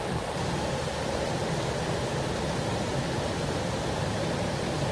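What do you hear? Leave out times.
Steady rush of river water pouring over a low-head dam and churning in the boil below it.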